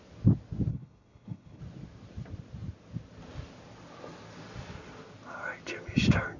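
Hushed whispering between hunters, in short breathy bursts, with a few low thuds in the first second.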